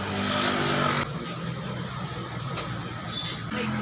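Pulsar NS 150 motorcycle engine running, loudest for about its first second, then settling to a steadier lower level.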